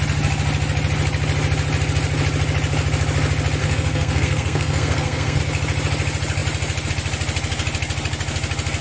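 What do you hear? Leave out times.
Band sawmill running steadily while its blade cuts lengthwise through a teak log.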